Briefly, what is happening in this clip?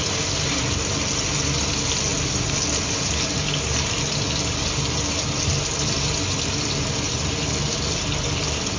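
Chicken strips sizzling steadily in butter in a frying pan over moderate heat: an even hiss.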